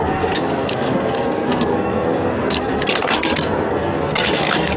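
Clusters of sharp clicks and crackles over a steady hiss, as a person handles an ice-fishing tip-up and its line on snow-covered ice.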